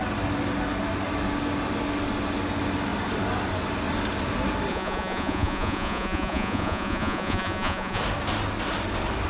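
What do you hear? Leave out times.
Busy street ambience: steady traffic noise mixed with voices.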